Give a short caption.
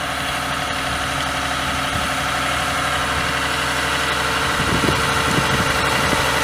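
Fiat 110-90 tractor's diesel engine running steadily as it pulls a Claas Liner rotary hay rake through cut hay.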